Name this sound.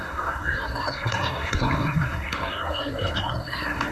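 cow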